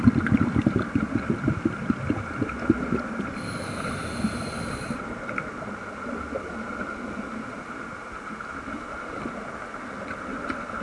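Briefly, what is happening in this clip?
Underwater recording of air bubbling out of a Mark V diving helmet's exhaust in gurgling surges.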